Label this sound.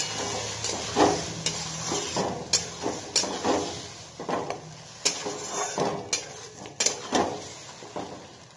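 spatula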